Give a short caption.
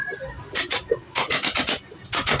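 Small hammer tapping a steel chisel in quick bursts of rapid strikes, paring out a joint in an ulin (Borneo ironwood) beam.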